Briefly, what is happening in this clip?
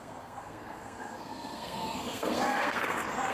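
Traxxas X-Maxx RC monster truck's brushless electric motor whining up and down in bursts of throttle, with loud rushes of tyre and drivetrain noise as it tears across grass and tarmac on Pro-Line tyres.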